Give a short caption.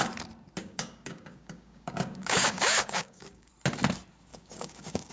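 Cordless drill/driver running in several short bursts as it drives in the screws of the power cord's strain-relief clamp on an electric range, with handling knocks between the bursts.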